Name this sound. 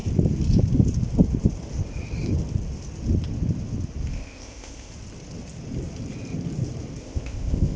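thunder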